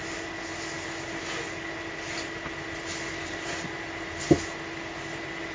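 A wooden mallet strikes a small leather-tooling tool once, a sharp tap about two-thirds of the way through, driving in shading along the lines of the tooled leather. A steady low hum runs underneath.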